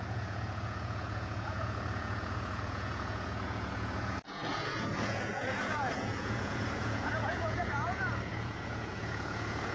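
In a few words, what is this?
tractor engine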